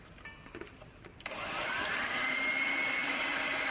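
Electric hand mixer switched on about one and a half seconds in, beating cake batter in a bowl. Its motor whine rises as it spins up, then runs loud and steady.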